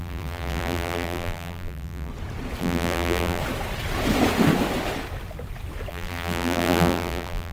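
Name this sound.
surf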